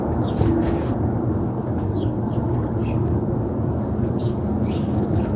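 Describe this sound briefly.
Small birds giving short, high, falling chirps, one or two at a time and scattered throughout, over a steady low background rumble.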